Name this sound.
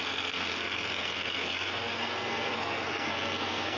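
welder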